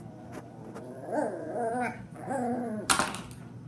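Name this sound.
dog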